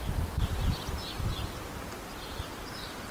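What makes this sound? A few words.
outdoor ambience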